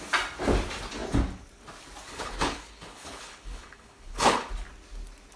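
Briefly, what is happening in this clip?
Eggs frying in a little oil in a ceramic non-stick frying pan: a faint sizzle with irregular pops and crackles.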